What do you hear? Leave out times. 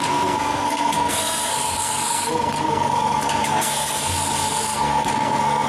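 LAM 50CA automatic thermal laminator running.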